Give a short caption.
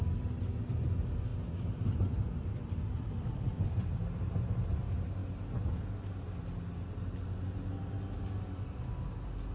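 Road noise inside a moving car: a steady low rumble of engine and tyres heard from the cabin.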